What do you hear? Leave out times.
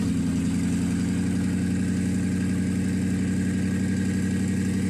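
Koenigsegg Regera's twin-turbo V8 idling steadily.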